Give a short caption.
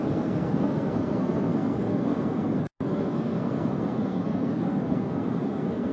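Steady road and wind noise of a car driving at highway speed, heard from inside the cabin.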